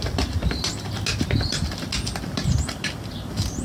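Sneakers on a concrete sidewalk doing fast agility-ladder footwork (Icky Shuffle: in, out, up): a quick, uneven run of taps and scuffs.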